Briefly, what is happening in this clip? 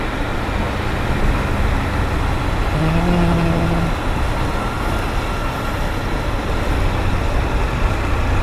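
Honda CG 160 Fan motorcycle on the move, its single-cylinder engine running under heavy road and wind noise with traffic around.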